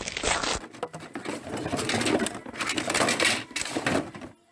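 Crackling and rustling of dry leaf litter and plastic: footsteps over dry leaves and plastic containers handled in a bin of bottles. It cuts off suddenly near the end.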